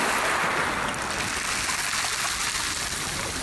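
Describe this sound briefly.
Lake Superior waves breaking on a pebble shore.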